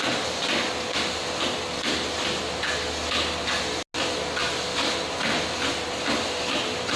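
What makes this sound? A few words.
treadmill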